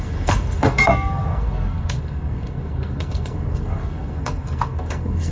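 Scattered small clicks and clatter of hands handling small hard items on a shop counter. About half a second in comes a louder metallic clink that rings briefly. A steady low hum runs underneath.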